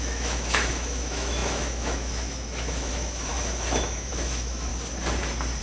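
Clothes being handled as they come off a washing line and are shaken out: fabric rustling with a few light clicks, over a steady high-pitched tone.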